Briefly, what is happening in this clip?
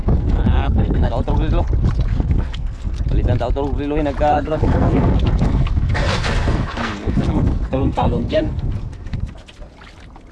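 Wind buffeting the microphone in open water, a constant low rumble.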